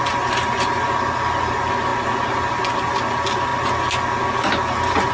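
Steady machine hum with a thin whine in it, over which come scattered light clicks and taps, one sharper click near the end.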